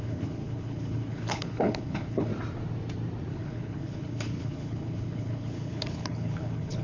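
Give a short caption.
Plastic cling wrap being unrolled and crinkled, with a few sharp clicks and knocks.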